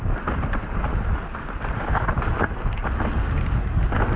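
Low wind rumble on a mountain bike's action-camera microphone while riding a dirt trail, with tyre crunch and short clicks and rattles from the bike over small rocks and roots.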